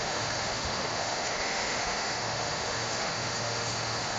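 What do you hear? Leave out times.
Steady outdoor background noise: an even hiss with a faint, unbroken high tone and no distinct events.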